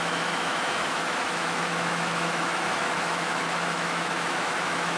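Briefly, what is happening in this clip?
Steady machinery hum and hiss with a low steady tone at an underground platform where a stationary EMU700 electric train waits to depart: the standing train's on-board equipment and the station's ventilation running.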